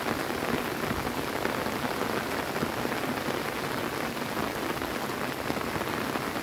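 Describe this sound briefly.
Steady rain falling on wet ground and flooded rice paddies: an even, unbroken hiss.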